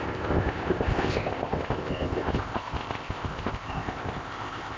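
Road and engine noise inside a moving car, with wind gusting on the microphone through the open side window.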